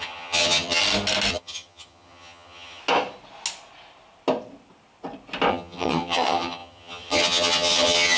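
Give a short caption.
A paintbrush scrubbing rust converter into the seams of a bare steel car floor pan.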